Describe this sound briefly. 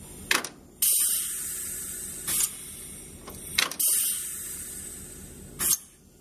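Reversing mechanism of a Voith hydraulic transmission in a Krauss-Maffei diesel-hydraulic locomotive being shifted back and forth: about ten sharp clunks, some in close pairs, with a hiss that starts and stops between them, over a steady low machinery hum.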